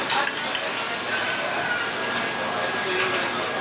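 Café dining-room noise: a steady hiss with a few short clinks of cutlery and dishes, and a fork on a china plate.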